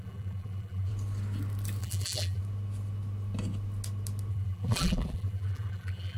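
Spring-loaded desoldering pump (solder sucker) firing on a circuit board's pins: its plunger snaps back with a sharp crack, a quick double about one and a half seconds in and a single louder one about four and a half seconds in, sucking up molten solder. A low steady hum sits underneath.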